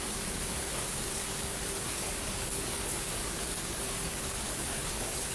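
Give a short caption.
Steady rain falling, an even hiss with scattered small drop ticks.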